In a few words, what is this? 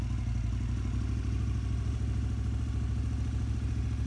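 motorcycle engine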